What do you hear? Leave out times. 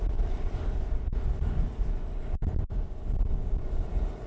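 Cessna 208B Grand Caravan's turboprop engine and propeller droning steadily as the aircraft climbs away, under a loud, uneven low rumble.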